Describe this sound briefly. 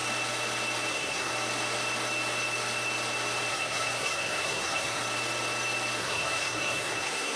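Metal lathe spindle running at about 2,100 rpm, with a loud steady squeal from its leather link drive belts slipping at high speed.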